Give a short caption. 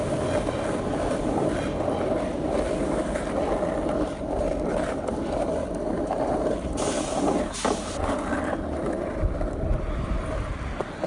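Steady road and tyre noise heard from inside a moving car's cabin in freeway traffic.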